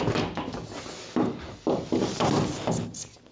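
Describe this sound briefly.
Irregular knocks, scrapes and rattles from handling a metal drywall T-square and a tape measure against propped-up drywall sheets while a sheet is measured and marked.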